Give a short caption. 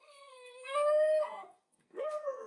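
Basenji howling.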